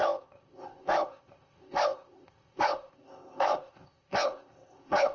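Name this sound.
dog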